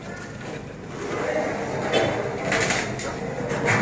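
Steel pipes and frame sections clattering as they are carried and handled, with a few metallic clanks around the middle, over background voices.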